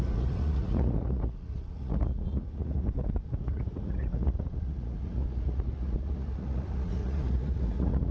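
Wind buffeting the microphone of a rider on a moving motorbike, with a steady low rumble of the ride beneath it.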